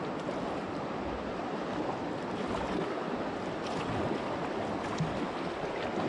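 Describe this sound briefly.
Whitewater rapids rushing steadily around a kayak.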